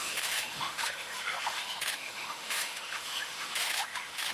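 Short, sudden splashes in shallow water as an African wild dog holds an impala ram by the face and the impala pulls against it, about five in all. Faint high chirping calls come between the splashes.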